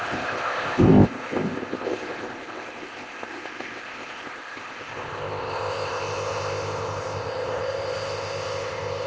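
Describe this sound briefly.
New Holland T7060 tractor's six-cylinder diesel running steadily under load while pulling a slurry tanker.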